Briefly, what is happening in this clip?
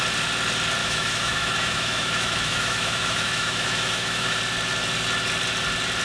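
Engine of a ride-on vibratory plow (pipe puller) running steadily.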